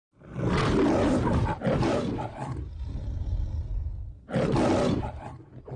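The Metro-Goldwyn-Mayer logo lion roaring: two loud roars close together starting about half a second in, a lower rumble, then a final loud roar about four and a half seconds in that fades away.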